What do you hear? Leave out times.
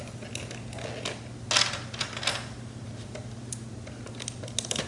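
LEGO bricks being handled and pulled apart.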